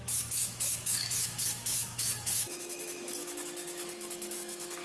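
Aerosol can of black spray paint shaken, its mixing ball rattling about five times a second, then spraying in a steady hiss from about two and a half seconds in.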